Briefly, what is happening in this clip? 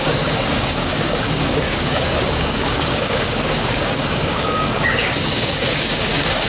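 Steady watery hiss of kitchen work: tap water running.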